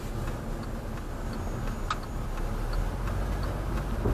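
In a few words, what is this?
turn signal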